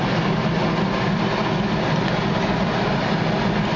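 A steady, loud hum runs throughout. A knife and fork clink against a plate twice, close together, near the end.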